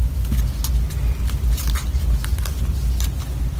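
Origami paper being folded and creased by hand: scattered small crinkles and clicks of the paper, over a steady low hum.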